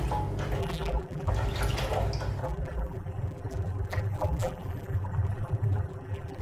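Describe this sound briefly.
Vegetable oil pouring in a thin stream from a plastic jerrycan into an electric deep fryer's empty pan, trickling through the wire basket with many small irregular splashes.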